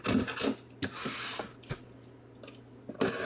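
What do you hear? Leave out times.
Cardboard shipping box being opened by hand: tape cut and pulled, flaps folded back, and cardboard scraping and rustling as an inner box is slid out, with scattered sharp knocks and clicks.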